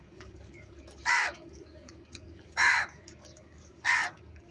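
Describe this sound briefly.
A flock of house crows cawing.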